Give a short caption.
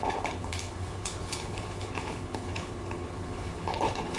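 Puppy chewing on a plastic water bottle: irregular crackles and clicks of the plastic.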